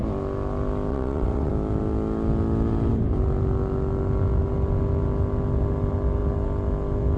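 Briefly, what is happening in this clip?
Ducati Scrambler Nightshift's 803 cc air-cooled L-twin running through a Zard Zuma Euro5 slip-on exhaust while riding. It pulls hard.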